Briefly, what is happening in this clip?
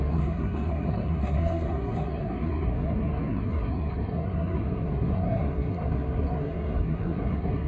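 Steady mechanical drone with a constant rushing noise and a faint hum, unchanging throughout.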